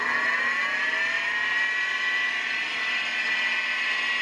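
Jet mini lathe driven by a brushed treadmill DC motor on an SCR speed control, spinning up toward 2600 RPM. Its whine rises in pitch and levels off about two seconds in, then holds steady.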